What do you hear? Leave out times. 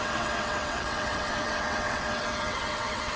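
Electric heat gun running steadily: a constant rush of blown air with an even motor whine, held close to window tint film to shrink it.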